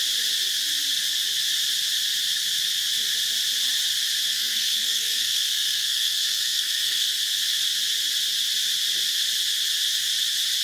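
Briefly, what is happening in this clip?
Steady chorus of insects, a continuous high-pitched drone that keeps an even level throughout.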